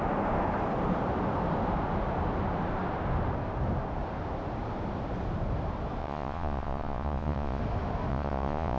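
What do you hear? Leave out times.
Highway traffic noise: a steady rush of passing vehicles.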